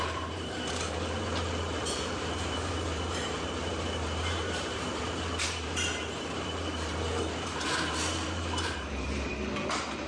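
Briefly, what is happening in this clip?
Three-roll plate bending machine running with a steady low hum while rolling a steel sheet into a cylinder body.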